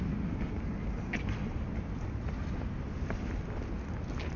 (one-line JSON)
{"title": "Grimmstraße, Berlin, Deutschland - Soundwalk Grimmstrasse", "date": "2018-02-09 15:15:00", "description": "Soundwalk: Along Grimmstrasse\nFriday afternoon, sunny (0° - 3° degree)\nEntlang Grimmstrasse\nFreitag Nachmittag, sonnig (0° - 3° Grad)\nRecorder / Aufnahmegerät: Zoom H2n\nMikrophones: Soundman OKM II Klassik solo", "latitude": "52.49", "longitude": "13.42", "altitude": "36", "timezone": "Europe/Berlin"}